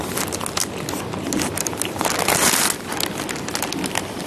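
Plastic sheeting crinkling and crackling under a cat as she shifts on it, in scattered small crackles with a denser, louder run of them about two to three seconds in.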